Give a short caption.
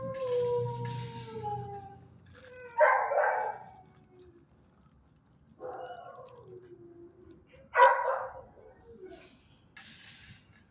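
A dog barking and howling: about six sharp barks, several of them trailing off into long howls that slide down in pitch.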